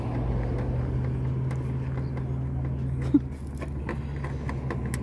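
A car engine idling steadily, with a few light clicks and a short squeak just before three seconds in.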